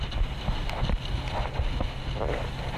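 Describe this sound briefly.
Boat's outboard motor running steadily as the boat travels, with wind buffeting the microphone and scattered knocks and crackles of water and hull.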